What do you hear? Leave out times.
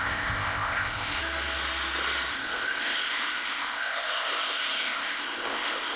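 Dirt bike engine running steadily at low revs, heard from a helmet camera with wind rush over the microphone.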